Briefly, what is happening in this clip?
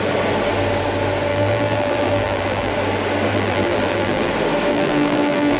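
Walk-in cold storage room's refrigeration unit and fans running: a steady, loud whirring hum with a few constant tones over it.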